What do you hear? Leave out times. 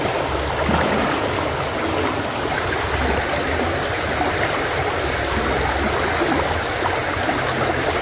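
Shallow rocky stream running steadily, with small splashes and faint clicks here and there as hands work among the stones under the water.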